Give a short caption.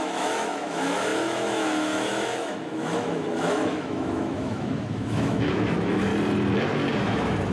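Lifted mud trucks' engines running hard and revving as they drive through mud and water, the pitch rising and falling in several swoops before holding high and steady. The first part is mixed with the noise of churning water and mud.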